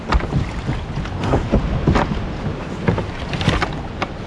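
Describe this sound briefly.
Largemouth bass splashing and thrashing at the water's surface beside a kayak in irregular bursts, over a low rumble of wind on the microphone.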